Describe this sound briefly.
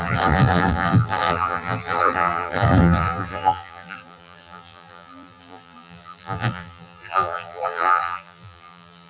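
Splashing water and wooden knocks as a paddle is worked in the water alongside a small wooden boat, in two long stretches with a quiet gap between them.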